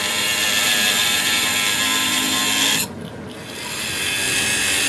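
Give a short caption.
Handheld power tool working on metal.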